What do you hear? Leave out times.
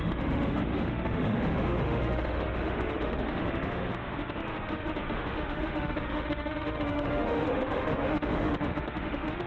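FPV quadcopter's electric motors whining, the pitch drifting up and down with the throttle, over a steady low buzz.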